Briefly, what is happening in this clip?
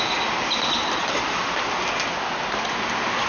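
Footsteps walking down concrete stairs, a steady series of light steps.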